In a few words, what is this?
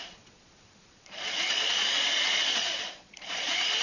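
electric drill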